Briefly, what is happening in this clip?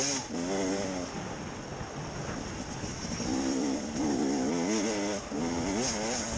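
KTM EXC 300 two-stroke enduro motorcycle engine revving hard again and again as the bike accelerates, the pitch climbing in repeated sweeps between throttle chops and gear changes.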